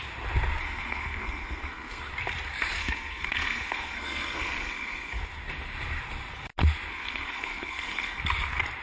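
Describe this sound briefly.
Ice skate blades scraping and swishing on the ice during hockey, picked up by a helmet-mounted GoPro Hero 2 with wind rumble on its microphone.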